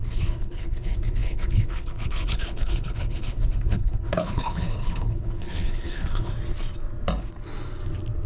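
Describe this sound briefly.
Kitchen knife drawn along a chub mackerel's backbone against a cutting board, scraping and rasping over the bones in many short strokes as the fillet is cut away in one pass (daimyo-oroshi filleting).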